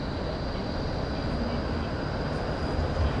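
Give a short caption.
City street traffic with a tram rumbling past.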